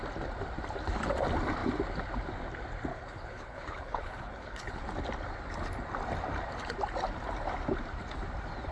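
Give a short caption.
Fast river current rushing and gurgling around the hull of an inflatable kayak drifting downstream, with frequent short low knocks and thumps.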